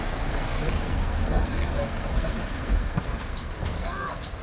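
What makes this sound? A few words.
van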